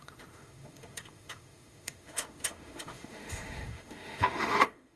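Light metallic clicks and taps of small nuts and hardware being handled against an aluminum 3D-printer frame, with a louder clatter and rub about four seconds in that stops abruptly.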